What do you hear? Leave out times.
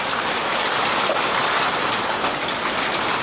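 Heavy rain falling steadily in a cloudburst, a dense even hiss of downpour on road and water.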